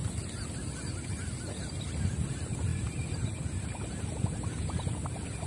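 Many short chirping calls of wetland animals over a steady low rumble, with a run of light ticks and clicks near the end.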